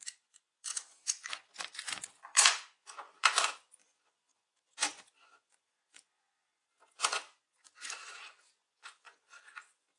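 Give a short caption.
Irregular bursts of clicking, crackling and scraping from a laptop's plastic display casing being pried apart, the screen held in the back cover by old epoxy.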